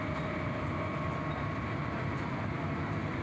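Steady cabin noise of a city transit bus in motion: a continuous low rumble of engine and road, with a faint steady whine above it.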